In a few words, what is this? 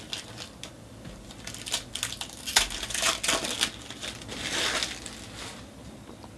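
foil wrapper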